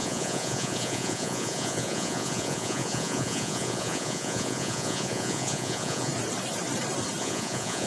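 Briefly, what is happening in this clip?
Heavy rain pouring steadily in a storm, an even hiss with no let-up.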